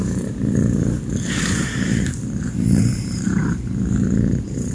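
Kitten purring close to the microphone, a soft steady rumble that swells and fades about once a second.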